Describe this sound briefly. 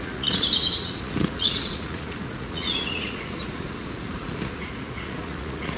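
Small woodland songbirds calling and singing in short high chirps and trills.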